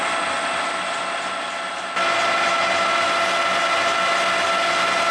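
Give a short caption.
Colchester 1800 manual lathe with a Delrin workpiece in the chuck.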